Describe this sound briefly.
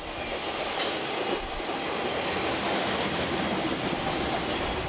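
Piggyback freight train of trailers on flatcars rolling past: a steady rumble and clatter of wheels on rail.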